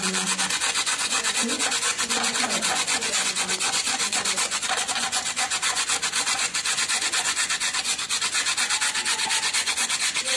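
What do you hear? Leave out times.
A carrot being grated by hand on a small metal grater with a red plastic frame, in quick, regular scraping strokes.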